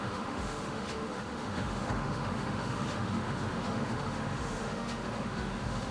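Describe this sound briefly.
Car driving on a city street, heard inside the cabin: steady engine and tyre noise, with faint regular ticking.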